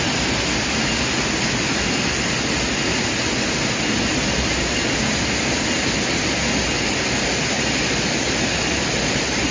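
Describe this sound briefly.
A small waterfall dropping into a pool: an even, unbroken rush of falling water.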